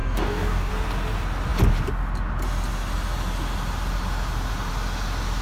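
Electric panoramic sunroof of a 2007 BMW X5 closing: the roof motor runs steadily, with a single sharp clunk about one and a half seconds in, over a steady low hum.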